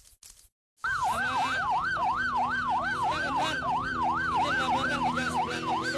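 Police car siren in yelp mode, a fast up-and-down wail about three times a second, starting about a second in. Before it, two short swishes from a news title sting.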